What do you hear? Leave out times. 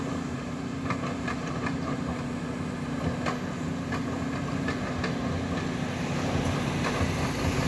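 Volvo EC210B LC excavator's diesel engine running steadily under working load while the arm and bucket dig and swing mud. Three brief swells of hiss rise over the engine, and a few short knocks are scattered through it.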